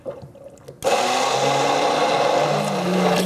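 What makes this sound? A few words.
immersion blender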